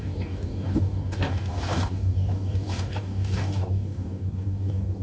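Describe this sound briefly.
River water splashing at the side of a wooden fishing boat as a fisherman works a rope line over the side.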